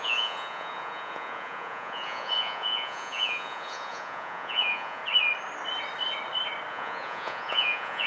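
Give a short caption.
A small songbird chirping over and over in quick runs of two to four short notes, over a steady background hiss.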